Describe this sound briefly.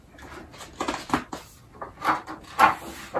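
Paper pages of a hardcover picture book rustling and flapping as a page is turned, a few short soft rustles in a row.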